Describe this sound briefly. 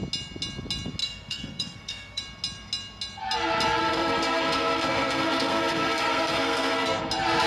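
Grade-crossing warning bell ringing in a fast, even rhythm.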